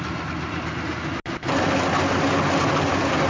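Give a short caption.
Yanmar AW82GV crawler combine harvester running while cutting rice: its diesel engine and threshing machinery give a steady drone.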